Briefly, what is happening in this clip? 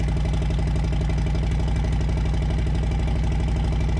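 Cold start of a 2019 Harley-Davidson Road Glide Special's 114 ci Milwaukee-Eight V-twin on its stock cam with a stage-one tune and a Fuel Moto 2-into-1 exhaust.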